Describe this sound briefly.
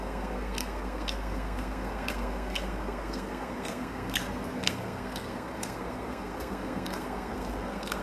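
Close-miked eating sounds of a person chewing chicken curry and rice eaten by hand: many short wet clicks and smacks from the mouth, with fingers squishing the food, over a steady low hum.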